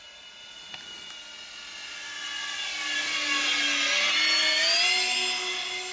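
Twin brushless electric motors and three-blade propellers of an Avios Albatross HU-16 RC flying boat whining as the model makes a low pass. The sound grows steadily louder to a peak about four and a half seconds in, with the pitch shifting as it goes by, then fades.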